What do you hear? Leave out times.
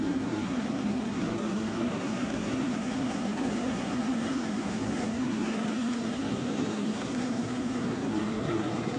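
Jet engines of a Boeing 777 freighter running as it taxis past, a loud steady rumble.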